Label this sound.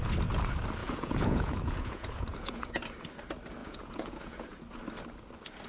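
wind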